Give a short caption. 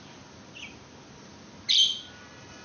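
Budgerigars calling.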